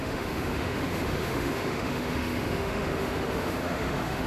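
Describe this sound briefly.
City street traffic: a steady rumble of passing cars and other vehicles.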